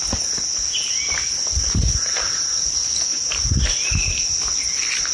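Footsteps on a paved road, with two heavier low thumps about one and a half and three and a half seconds in, over a steady high insect drone from the surrounding tropical forest. A few short bird chirps come through.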